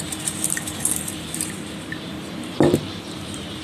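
Beaded, glitter-filled slime squishing and faintly crackling under a glass jar pressed into it, with one sharp pop near the end.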